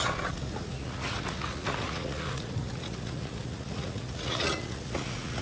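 Salmon sizzling on a steel mesh grill grate over an open fire, with a metal spatula scraping and clinking on the grate a few times, the loudest scrape about four seconds in.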